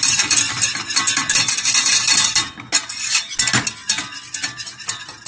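Wire whisk stirring a butter-and-flour roux in a stainless steel saucepan, its wires clicking and scraping quickly against the pan, with a brief pause about two and a half seconds in and a sharper knock just after. This is the roux being cooked for béchamel sauce.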